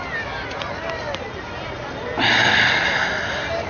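A man's long, breathy breath, about a second long, starting a little past halfway through, over faint room tone.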